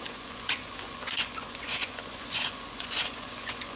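Hand-twisted pepper grinder grinding black pepper into a pot. It gives about seven short, scratchy crunches, one twist after another.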